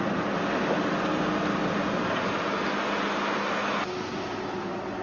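Tipper truck engine running while it dumps its load of sand, with a rushing noise over the engine that drops away about four seconds in, leaving the engine running.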